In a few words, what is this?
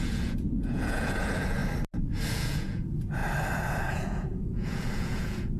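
breathing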